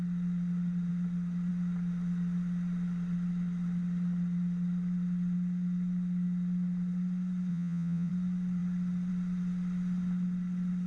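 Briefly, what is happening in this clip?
Flying boat's engine and pusher propeller running steadily at speed on the water, a loud even hum.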